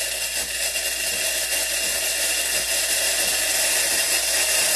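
Steam wand of a DeLonghi La Specialista Arte espresso machine hissing steadily with a thin whistle as it is primed to purge air from the wand; the hiss cuts off suddenly near the end.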